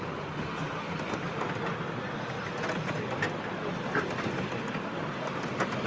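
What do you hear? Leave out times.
Miniature railway passenger carriages rolling past on the track: a steady rolling rumble with many short, irregular clicks from the wheels on the rails.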